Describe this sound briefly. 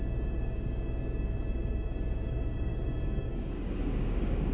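Helicopter in flight heard from inside the cabin: a steady, loud drone of engine and rotor.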